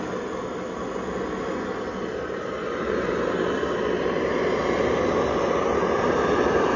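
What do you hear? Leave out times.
Pressurized kerosene stove burner, fuelled with waste cooking oil, burning with a steady rushing roar.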